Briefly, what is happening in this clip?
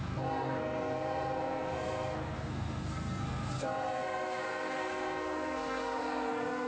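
Union Pacific GE Evolution-series locomotive sounding its Nathan K5HL five-chime air horn for a grade crossing.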